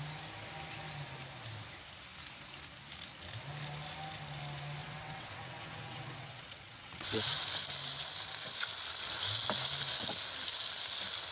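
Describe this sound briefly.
Chopped red chillies, tomato and bay leaves frying in oil in an aluminium pan on a portable gas stove.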